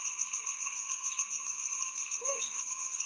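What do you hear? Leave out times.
Steady night chorus of crickets: a high, rapidly pulsing trill over lower continuous droning tones.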